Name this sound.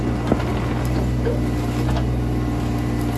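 excavator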